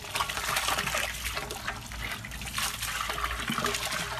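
Water from a pump-fed garden hose pouring and splashing into a steel barrel partly full of water, louder in two stretches, over a steady low hum.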